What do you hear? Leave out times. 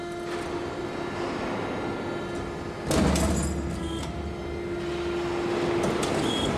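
C-channel roll forming machine running with its hydraulic punching unit.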